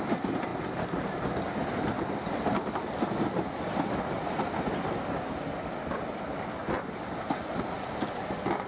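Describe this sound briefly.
Diesel-hauled passenger train running past a station platform.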